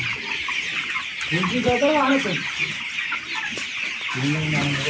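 A flock of broiler chickens clucking and cheeping, a steady chorus of many small overlapping calls.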